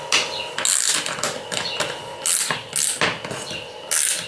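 Small hand ratchet driver clicking in short rasping strokes with pauses between, as it tightens the screw that clamps the sanding belt into a 3D-printed sanding bow.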